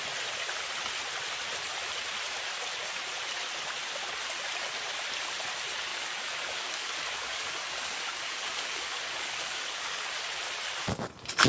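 Steady rushing of running water from a stream. It stops abruptly near the end, followed by a few sharp knocks.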